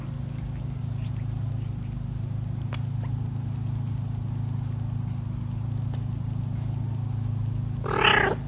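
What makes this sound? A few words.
kitten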